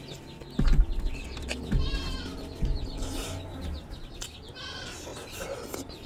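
Close-up eating sounds: wet chewing and mouth clicks of puri dipped in curry, with a few dull thumps. Farm animals call briefly in the background, twice.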